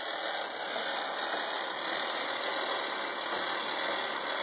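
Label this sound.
background noise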